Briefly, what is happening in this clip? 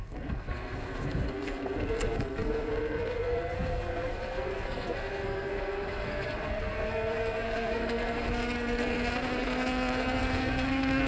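Wind rushing over an action camera's microphone on a moving bicycle.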